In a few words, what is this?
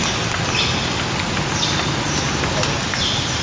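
animal calls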